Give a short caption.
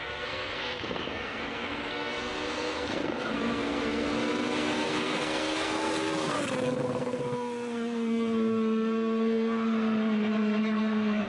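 Renault Clio rally car engine at full throttle, climbing up through the gears with a sharp crack at each shift.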